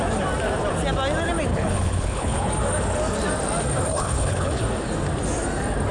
Istanbul, Beyoglu - Nightlife - Streetwalk at night
Hasnun Galip Sokak, Beyoğlu/Istanbul Province, Turkey, 8 August, 22:30